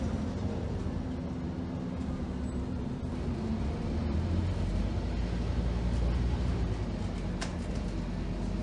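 Scania OmniCity N230UD double-decker bus's five-cylinder diesel engine, heard inside the upper deck, pulling as the bus drives; its low drone grows louder and heavier about three and a half to four and a half seconds in. A single sharp click sounds about two-thirds of the way through.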